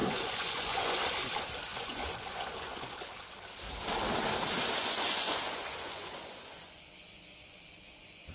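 Water splashing in an outdoor swimming pool, then a louder rush of water pouring down a water slide about four seconds in, over a steady high insect drone.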